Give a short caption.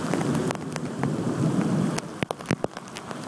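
Heavy monsoon rain.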